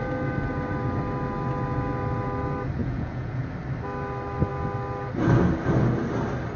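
Car horn held for about three seconds, then sounded again for just over a second, over steady road and engine noise heard from inside a moving car. Near the end a louder rumbling rush of noise rises.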